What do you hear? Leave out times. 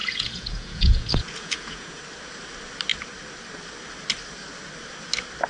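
Underwater pond ambience picked up by a camera in a waterproof housing: faint, irregular sharp clicks and ticks over a low hiss.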